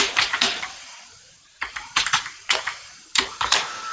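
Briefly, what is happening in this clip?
Typing on a computer keyboard.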